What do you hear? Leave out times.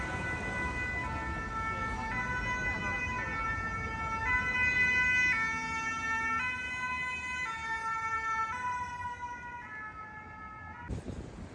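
Emergency-vehicle two-tone siren, the French high-low alternating type, coming in over street traffic rumble, growing louder to a peak late on.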